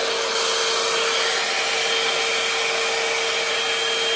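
Head Kandy Commitment Issues hot-air blow-dry brush running: a steady rush of blown air with a steady hum underneath.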